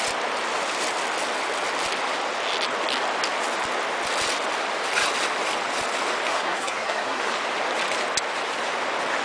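Steady rushing of river water, with a few faint clicks and knocks.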